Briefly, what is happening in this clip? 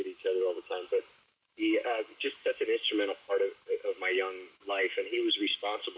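Speech only: a man talking in an interview, with brief pauses.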